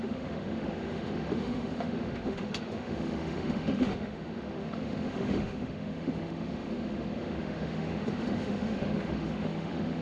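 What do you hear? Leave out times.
Farm loader's diesel engine running steadily while it moves a hitched trailer.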